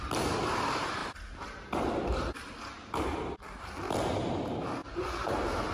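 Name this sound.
kick paddle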